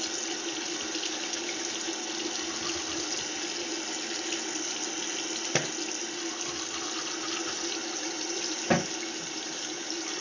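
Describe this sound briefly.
Bathroom sink tap running steadily.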